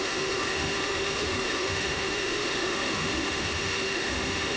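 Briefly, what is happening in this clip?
Space Shuttle solid rocket booster burning during powered ascent after throttle-up, heard through the booster's onboard camera as a steady, unbroken roar.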